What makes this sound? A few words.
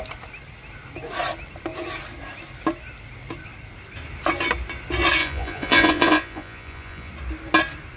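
frying pan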